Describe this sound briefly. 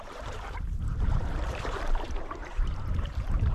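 Stream water running and splashing.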